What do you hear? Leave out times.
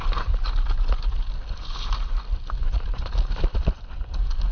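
Electric mountain bike riding down a rough, stony trail: tyres crunching over loose rock with frequent irregular knocks and rattles from the bike, over a steady low rumble.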